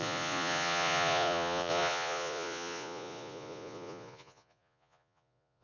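Stihl two-stroke chainsaw running, its pitch dropping as the revs fall, with a short throttle blip about two seconds in; then it winds down and stops about four and a half seconds in.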